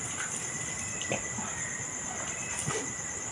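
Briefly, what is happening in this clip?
Night insect chorus: crickets trilling steadily in a high, finely pulsing band.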